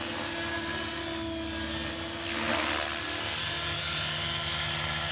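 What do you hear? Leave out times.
Radio-controlled model helicopter flying aerobatics: a steady high whine from its rotors and motor that swells and sweeps up and down in pitch as it manoeuvres and passes.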